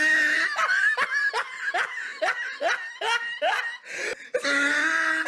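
Laughter: a fast run of short 'ha' bursts, about three a second, each rising in pitch, set between two longer held voiced sounds.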